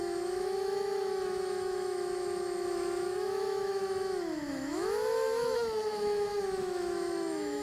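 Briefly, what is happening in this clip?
QAV250 racing quadcopter's electric motors spinning DAL 5040 propellers, a steady high whine heard close up from the onboard camera.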